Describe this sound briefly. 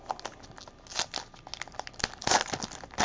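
Plastic wrapping on a box and packs of Donruss football trading cards being torn open and crinkled in irregular bursts, with the cards handled in between.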